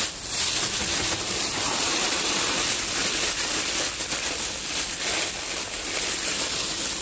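Thin plastic bag crinkling and rustling as it is squeezed and shaken by hand, working pieces of belly pork around inside it to coat them in sweet chilli sauce.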